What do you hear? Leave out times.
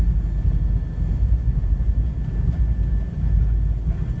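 Airliner cabin noise while taxiing after landing: a steady low rumble of the engines at idle and the wheels rolling on the taxiway.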